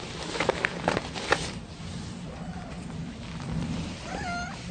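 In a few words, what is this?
cat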